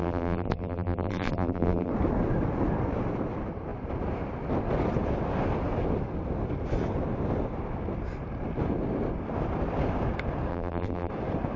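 Storm wind buffeting the microphone with a steady, heavy rumble, over small wind-driven waves breaking and washing onto a gravel lake shore.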